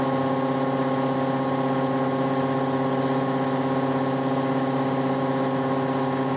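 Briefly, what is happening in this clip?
Automatic cumin (jeera) grinding plant running: a loud, steady machine hum with several fixed tones over a constant rushing noise.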